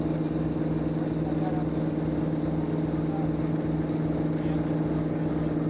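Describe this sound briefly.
A boat's engine running steadily with a fast, even low throb.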